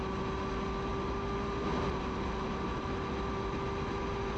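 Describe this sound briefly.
Honda CBR1000RR SP1's inline-four engine pulling hard in the top gears, its pitch rising slowly as the bike gains speed, under heavy wind rush.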